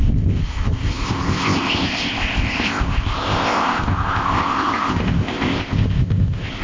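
A steam locomotive hauling a short goods train passes, its running noise swelling to a peak about three and a half to four and a half seconds in and then fading. Strong wind buffets the microphone throughout.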